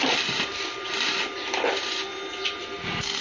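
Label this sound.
knock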